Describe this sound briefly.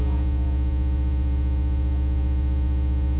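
Loud, steady electrical mains hum with a stack of buzzing overtones, covering everything else.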